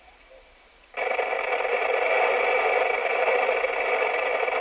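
FM radio receiver on the 27 MHz CB freeband: about a second of quiet between transmissions, then a sudden, steady rush of static as a signal comes in with no voice on it.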